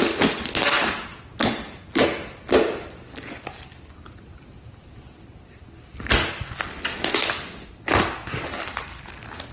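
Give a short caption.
Hands squeezing and kneading a thick, glossy metallic slime, making bursts of sticky crackling and popping.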